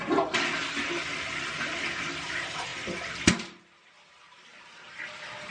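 Toilet flushing: a loud rush of water for about three seconds, cut by a sharp click, followed by a much quieter hiss of water that slowly builds.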